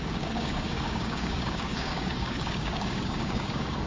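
Steady rush of running water, like a stream or waterfall, with no distinct events.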